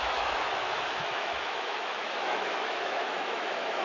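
Large arena crowd's steady, dense noise, thousands of voices blended with no single voice standing out.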